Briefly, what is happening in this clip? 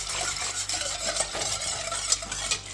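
Wire balloon whisk beating milk into sugar, flour and starch in a stainless steel pot, the wires scraping and ticking against the pot's sides and bottom.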